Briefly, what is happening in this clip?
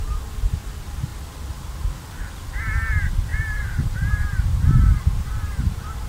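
A crow cawing.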